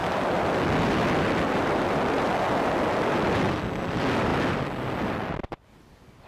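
Loud rush of airflow buffeting the onboard camera's microphone on a Multiplex Solius RC plane in fast flight, swelling through a steep banking turn. It drops away suddenly about five seconds in and rises again near the end.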